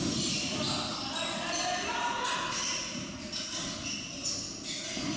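Basketball being played on a wooden gym floor: the ball bouncing, shoes on the court and players calling out, all in the echo of a large hall.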